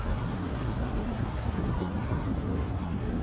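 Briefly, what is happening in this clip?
Kia Cerato driving at a steady speed: a continuous low rumble of road and tyre noise, with wind buffeting the GoPro's microphone.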